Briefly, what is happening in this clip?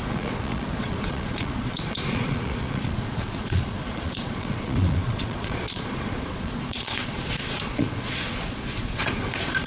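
Small plastic building bricks clicking and rattling as they are handled and pressed together, with scattered sharp clicks.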